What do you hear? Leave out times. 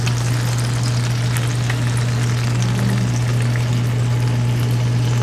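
Butter and pan juices sizzling with fine crackles around a roast pheasant and potatoes in a cast-iron skillet fresh from the oven, over a steady low hum.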